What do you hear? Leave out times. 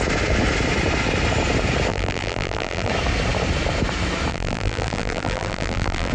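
Car rolling slowly along a road: a steady low rumble of engine and tyres, with scattered small clicks and knocks.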